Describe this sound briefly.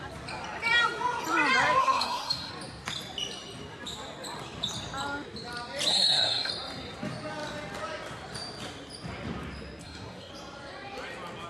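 Sounds of a youth basketball game in an echoing gym: the ball bouncing on the hardwood floor and spectators' voices and shouts.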